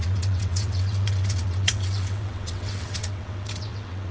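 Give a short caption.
Tent fabric being lifted and shaken out, giving scattered short rustles and clicks, over a steady low hum.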